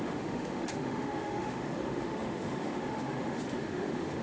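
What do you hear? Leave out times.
Steady cabin noise inside an Airbus A320-232 on approach, heard from a window seat over the wing: an even rumble from its IAE V2500 engines and the airflow over the fuselage, with a faint steady whine above it.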